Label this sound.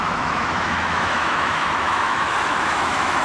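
traffic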